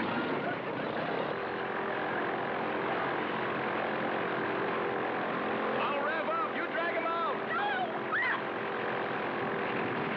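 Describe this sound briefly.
Airboat engine and propeller running steadily.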